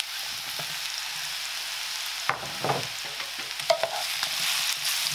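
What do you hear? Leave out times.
Food sizzling in hot oil in a frying pan, stirred with a utensil that clicks against the pan now and then.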